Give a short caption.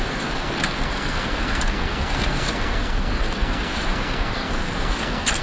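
Steady, heavy rumble of wind buffeting the microphone. A few light clicks come from camping gear being handled.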